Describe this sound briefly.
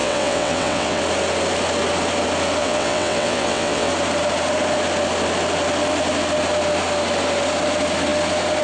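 Oscillating fan orchard sprayer and its tractor running steadily while spraying: a loud, even rush of fan air and spray with a constant mid-pitched whine over it.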